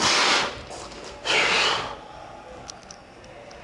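A man's two sharp, forceful breaths, each about half a second long and a second apart, as he tenses into a flexing pose.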